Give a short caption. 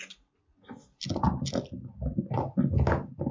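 Boxer dog gnawing on a shed deer antler.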